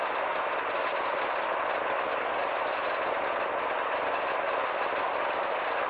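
Steady, even hiss of a car waiting at a red light with its engine idling, mixed with the noise of street traffic.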